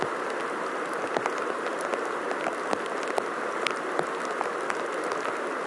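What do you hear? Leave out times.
Flooded creek running fast over rapids, a steady rush of water, with rain falling and many sharp drop ticks close to the microphone.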